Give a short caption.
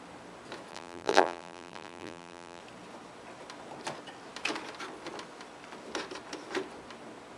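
Mini tubing cutter being turned around a small copper refrigerant line to cut off its pinched section, giving irregular light clicks and ticks as it is worked around the tube in short turns.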